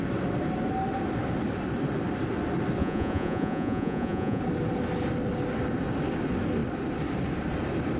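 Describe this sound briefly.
Airport shuttle train running through a tunnel, heard from inside the car: a steady rumble of the car on its guideway, with a faint tone that drifts slowly up and down in pitch.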